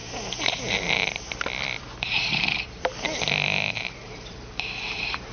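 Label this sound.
snoring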